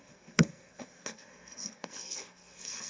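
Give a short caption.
Close handling noise from a finger rubbing along a cracked painted wall and from the camera being handled: soft rubbing in two stretches, with scattered sharp clicks.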